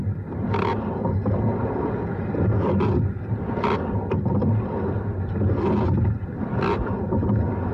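Rowing shell under way at a steady stroke. A pair of sharp oar-and-oarlock noises comes about every three seconds, once each stroke, over a steady rumble of water along the hull.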